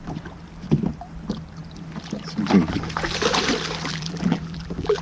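A hooked bass thrashing and splashing at the water's surface beside the boat, loudest about two and a half to four seconds in, over a steady low hum.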